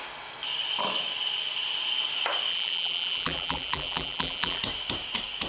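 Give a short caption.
Kitchen knife cutting Korean zucchini and green onion on a wooden cutting board: single sharp knocks at an uneven pace.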